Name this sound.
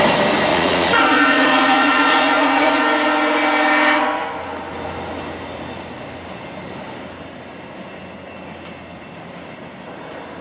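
train horn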